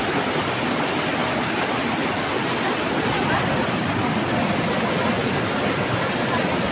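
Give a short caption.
Stream water cascading over rocks in a small waterfall, a steady rushing noise.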